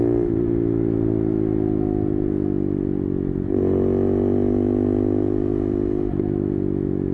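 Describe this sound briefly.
KTM 390 Duke's single-cylinder engine through an SC-Project exhaust with no dB killer, pulling hard through the gears.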